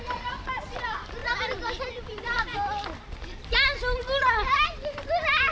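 Children's high voices shouting and calling out in short bursts, loudest near the end, over a low rumble.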